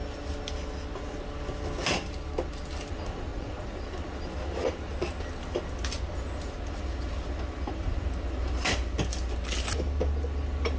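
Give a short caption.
Aluminium extrusion frame pieces and sheet panels being handled and slotted together: scattered clicks, knocks and light metallic clinks.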